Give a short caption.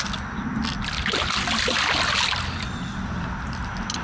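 Water splashing and sloshing as a hooked channel catfish thrashes at the surface beside the boat, in a few short bouts.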